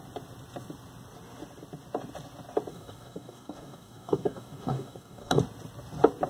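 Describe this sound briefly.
Irregular light clicks and taps of a screwdriver and small hardware being handled in a television chassis.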